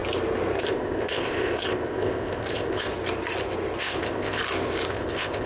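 Close-up chewing and biting of crisp Domino's thin-crust pizza: irregular crunches, coming thicker from about halfway.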